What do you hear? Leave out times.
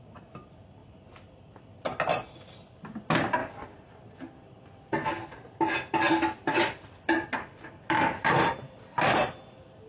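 Kitchenware being handled and set down on a stone countertop: a ceramic bowl, a wooden cutting board and a knife.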